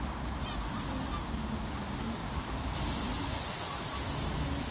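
Steady road-traffic noise with wind buffeting the microphone, as a trolleybus drives past along the road.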